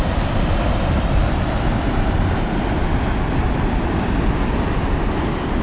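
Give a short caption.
Karakaya-Su waterfall, a steady, even rush of falling water.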